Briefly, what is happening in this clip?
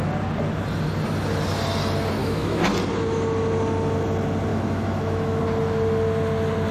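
Amphibious excavator's diesel engine running steadily under working load.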